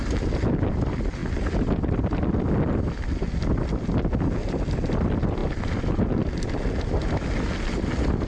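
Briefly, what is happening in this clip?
Wind buffeting an action camera's microphone as a Pace RC295 mountain bike rolls down a dirt singletrack, with tyre noise on the grit and small rattles and clicks from the bike throughout.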